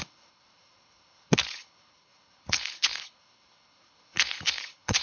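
Sharp fingertip taps on a tablet's touchscreen, a few scattered single taps and then a quicker run of taps near the end as a message is typed on the on-screen keyboard.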